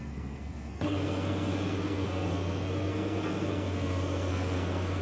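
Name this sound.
excavator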